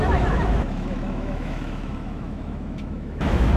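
Street ambience: a steady hum of road traffic with some indistinct voices. It drops quieter about half a second in and comes back abruptly near the end.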